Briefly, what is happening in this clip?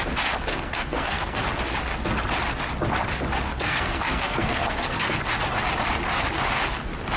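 Hand kneading and stirring a damp, crumbly bait mix inside a plastic bag.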